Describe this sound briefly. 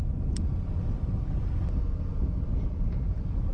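Fishing boat's motor running with a steady low drone, with a few sharp clicks and knocks scattered through it.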